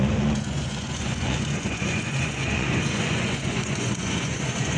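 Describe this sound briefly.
A steady mechanical hum runs throughout, with a few light metal clinks and taps from tools on the motorcycle.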